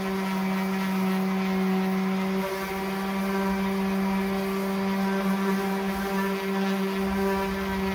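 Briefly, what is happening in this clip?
Electric orbital sander running at a steady speed, sanding paint and rust off a steel lawn mower deck: a constant, even-pitched hum with a gritty rasp from the pad on the metal.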